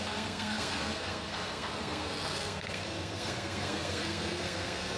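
Several four-cylinder demolition derby cars' engines running hard together, revving, with a brief clatter about three seconds in.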